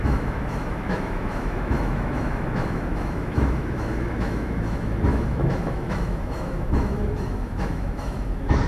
Antonigasse, Wien, Austria - Morning in Antonigasse
Drummer is practicing.